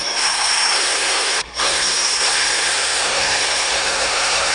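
Cordless drill running a step drill bit through a black plastic project box, in two runs with a short stop about one and a half seconds in. The motor's pitch sags briefly soon after it restarts, then holds steady.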